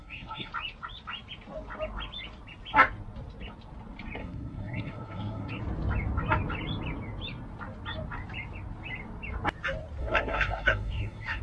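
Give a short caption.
Mallard duck family calling: scattered short quacks from the adult ducks and peeping from week-old ducklings, with a few louder single calls.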